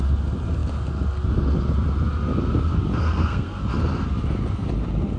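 Road traffic at a busy intersection, with a truck passing close by, and wind rumbling heavily on the phone's microphone.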